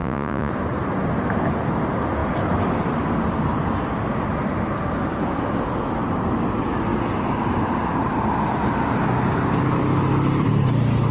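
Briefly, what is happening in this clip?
Steady road traffic noise.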